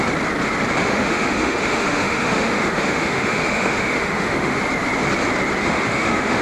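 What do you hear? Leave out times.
Wind buffeting the microphone: a steady rushing noise.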